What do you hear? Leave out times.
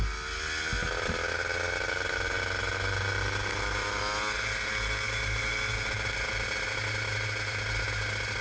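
Honda CR125 two-stroke shifter kart engine, heard onboard.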